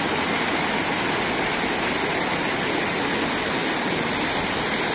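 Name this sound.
waterfall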